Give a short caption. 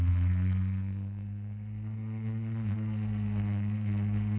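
Pit bike engine heard from an onboard camera, its pitch rising and falling with the throttle.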